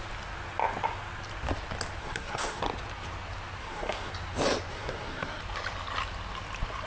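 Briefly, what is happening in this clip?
Eating sounds at a meal of Korean spicy noodles: wet slurping of the noodles and broth, with scattered clicks of utensils against a bowl.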